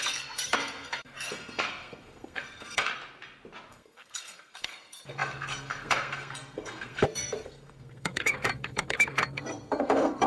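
Irregular clinks and knocks from footsteps and a cane on a brick floor. Near the end comes a quick run of metallic rattling as a door's lock and handle are worked.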